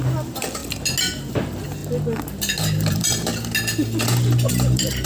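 Spoons and forks clinking and scraping against plates as a group eats at a table: many short, irregular ticks.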